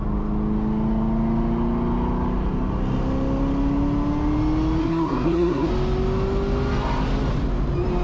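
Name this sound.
car engine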